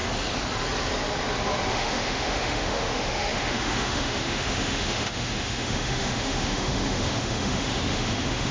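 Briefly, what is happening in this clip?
Shallots sizzling in a hot sauté pan over a gas burner, in the butter and oil the steak was seared in.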